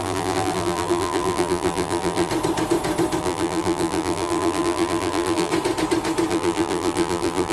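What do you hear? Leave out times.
CNY portable embroidery machine stitching a design at speed, a fast, even run of needle strokes, freshly fitted with a new motor and power supply and running smoothly.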